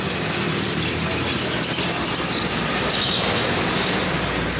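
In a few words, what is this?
budgerigar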